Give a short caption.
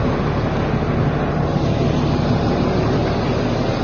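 Large coach bus engine running close by: a steady, loud drone with a low hum under it.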